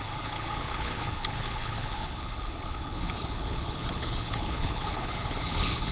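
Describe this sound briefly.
Motorcycle riding in city traffic, heard from the bike: engine running with a steady whine over wind and road noise.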